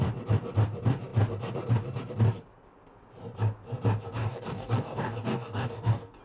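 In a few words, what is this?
hand saw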